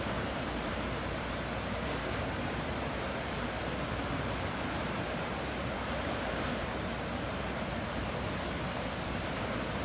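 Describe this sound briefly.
Muddy floodwater rushing down a swollen river, a steady, unbroken rush of water.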